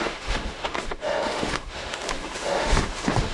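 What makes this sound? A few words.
running footsteps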